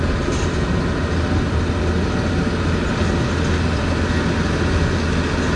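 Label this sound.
bulldozer engine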